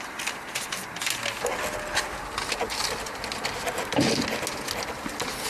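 Scattered small clicks and knocks, with one louder thump about four seconds in.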